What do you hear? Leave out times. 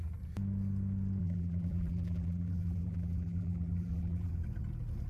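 Motor vehicle engine running off-road with a low rumble.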